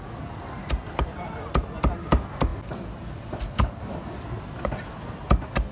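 Meat cleaver chopping braised duck on a round wooden chopping block: about a dozen sharp chops at an uneven pace, some in quick runs of two or three.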